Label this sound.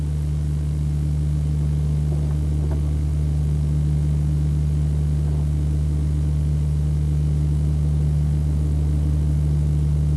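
boat engine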